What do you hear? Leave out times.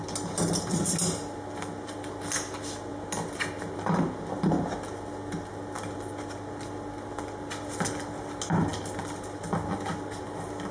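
Hand work on carbon-fibre prepreg at a metal worktable: scattered taps, clicks and handling noises as the sheet is pressed onto a mould, with metal scissors and tools clinking on the table. A faint steady hum runs underneath.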